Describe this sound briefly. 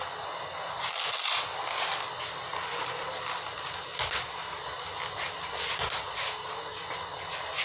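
Boxing gloves punching a small ball hung on a string.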